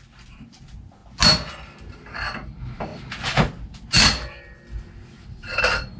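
Metal clanking from work with a long breaker bar on a Subaru EJ257 boxer engine on an engine stand. Two loud, sharp metal clanks with a short ring, about 1.5 s and 4 s in, fall among softer clinks and rattles of tools.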